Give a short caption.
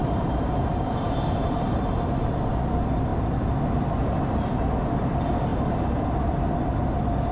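Changzhou Metro Line 1 train running along the line: a steady rumble of wheels on rail with a constant hum from the running gear.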